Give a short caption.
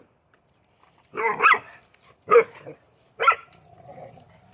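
A dog barking in four or five short, sharp barks.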